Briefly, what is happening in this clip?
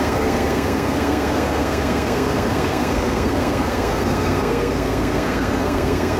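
Steady, even din of tea-processing machinery running: electric motors, belt drives and leaf conveyors, with a low hum and a faint high whine over it.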